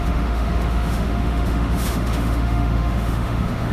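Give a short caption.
Tokyo Metro 2000 series subway train standing at the platform with its equipment running: a steady low hum with a thin steady tone above it and a few faint clicks.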